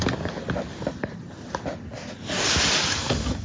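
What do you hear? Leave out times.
Cats shifting and scuffling on a hardwood floor under furniture: soft rustling and scattered light taps and clicks.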